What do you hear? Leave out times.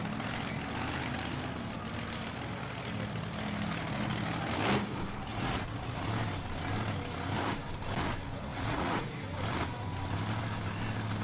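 Monster truck engine revving loudly in repeated bursts of throttle, its pitch rising and falling.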